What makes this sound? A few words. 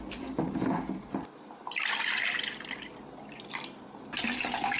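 pouring liquid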